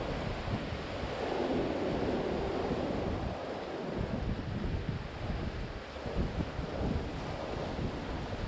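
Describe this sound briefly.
Wind buffeting the microphone over surf washing onto a beach, broken by two abrupt cuts.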